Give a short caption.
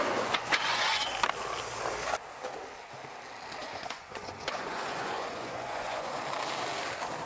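Skateboard wheels rolling over concrete and asphalt, with sharp clacks of board pops and landings and a grind along a metal handrail.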